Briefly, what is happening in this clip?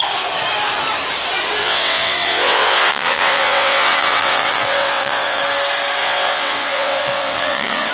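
Basketball dribbled on a hardwood gym floor under steady crowd chatter in a large echoing gym.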